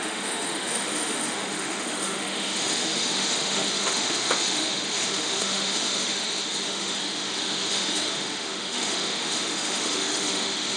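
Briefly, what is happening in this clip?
Steady hum and hiss of commercial kitchen ventilation, with a couple of sharp knocks.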